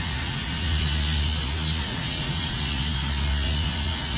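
Electric dog-grooming clippers running steadily with a low hum while shaving the hair under a dog's chin, over a constant hiss.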